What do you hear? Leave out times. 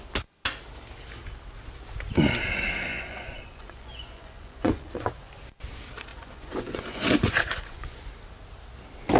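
Scattered knocks, clicks and scraping from hand work spreading black bagged mulch.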